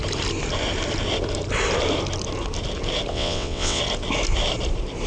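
A landing net with a large tilapia in it, handled just above the river, water running off the mesh, with one short noisy burst about two seconds in.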